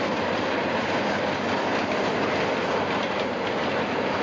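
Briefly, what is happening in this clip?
Freight train rolling steadily across a railway bridge: a continuous rumble of wheels on rail with a clickety-clack from the rail joints.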